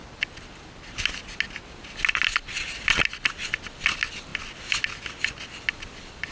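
Stretched plastic wrap of hay bales crackling and crinkling under a cat's paws and claws as it moves across the bales: irregular sharp clicks and crackles, thickest and loudest between about two and three and a half seconds in.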